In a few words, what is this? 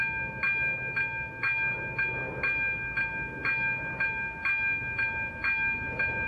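crossing bell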